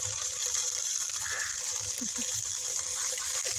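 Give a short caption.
Ghee sizzling and bubbling in a hot pan: a steady high hiss with occasional small crackles.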